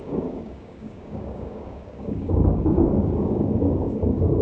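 Rolling thunder: a low rumble that swells briefly at the start, then grows loud about two and a half seconds in and eases near the end.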